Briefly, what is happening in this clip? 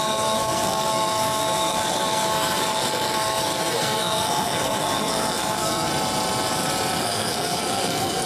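Daiwa Tanacom electric fishing reel's motor whining steadily as it winds in a long line of traces, over a constant background hiss.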